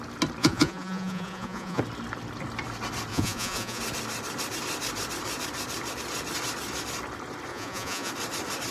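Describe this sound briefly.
Mushroom masala sauce simmering in a large frying pan, a steady hiss that swells and fades.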